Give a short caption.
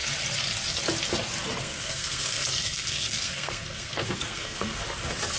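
Meatballs, peas, carrots and bell peppers sizzling in oil in a pot while being stirred with a wooden spoon, which knocks against the pot now and then with short clicks.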